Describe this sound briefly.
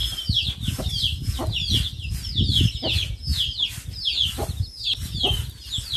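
Young chicks peeping continuously, a rapid string of short, high, falling peeps, over the scrape and knock of a broom sweeping the concrete floor of the pen.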